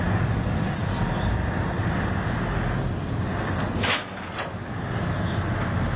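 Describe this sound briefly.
Landing craft's diesel engines running steadily under way.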